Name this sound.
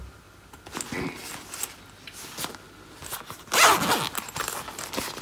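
zipper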